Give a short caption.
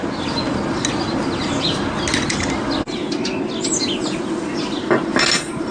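Stick (arc) welding crackling in several separate bursts.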